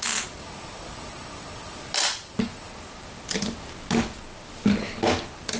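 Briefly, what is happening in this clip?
Plastic Lego bricks clicking and clattering as hands sort through a loose pile of pieces on a table.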